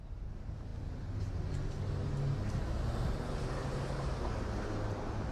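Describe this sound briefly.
Outdoor ambience.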